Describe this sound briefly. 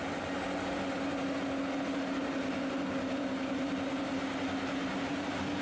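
EU07 electric locomotive hauling a freight train of wagons loaded with steel coils, approaching and passing.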